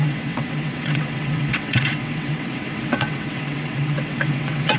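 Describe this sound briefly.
Rummaging through a clear plastic storage bin: scattered clicks and knocks of plastic containers and lids.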